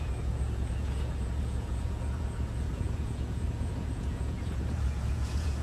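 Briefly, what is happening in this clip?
A steady low background hum.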